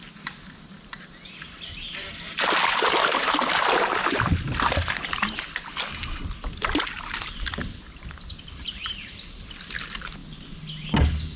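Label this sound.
water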